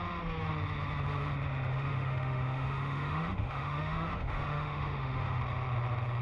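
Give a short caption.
A shifter kart's 125cc two-stroke engine heard from onboard.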